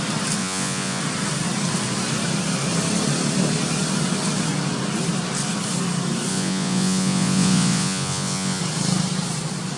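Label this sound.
ambient noise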